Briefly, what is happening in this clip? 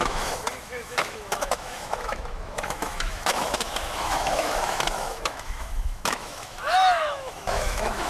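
Skateboard wheels rolling and carving on the concrete of a bowl, with repeated sharp clacks of the board and trucks hitting and grinding the coping.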